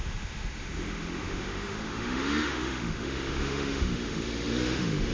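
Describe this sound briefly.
Dirt bike engines approaching and pulling up close, revving up and down in repeated blips.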